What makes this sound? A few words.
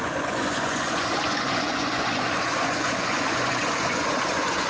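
stream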